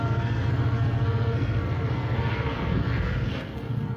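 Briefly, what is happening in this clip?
EMD GP40 diesel locomotive running steadily as it pulls its train away.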